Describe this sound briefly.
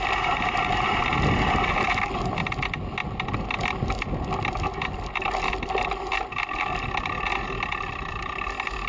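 Mountain bike rolling down a dry dirt singletrack: tyre and bike rattle mixed with wind buffeting the point-of-view camera's microphone.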